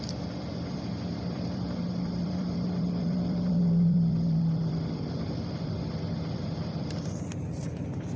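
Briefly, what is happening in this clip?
Steady road and engine rumble of a car driving along a highway.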